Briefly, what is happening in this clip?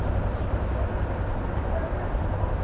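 Yamaha XTZ 250's single-cylinder engine idling steadily at a standstill, with city traffic passing.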